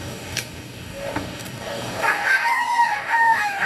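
A rooster crowing once, a single drawn-out call beginning a little over two seconds in and lasting nearly two seconds. It follows a few light clicks from eating at the plate.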